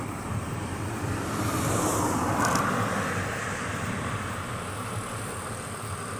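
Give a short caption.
Two road vehicles pass by in turn, each swelling to a rush of tyre and engine noise and fading away.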